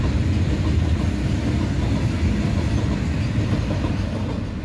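A freight train's open-top steel wagons rolling past close by: a steady rumble and clatter of wagon wheels on the rails, easing off a little near the end.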